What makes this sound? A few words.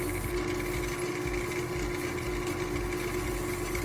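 electric motor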